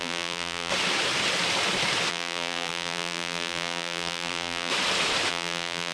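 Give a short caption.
Waterfall's water rushing and splashing: a steady, even hiss that does not change.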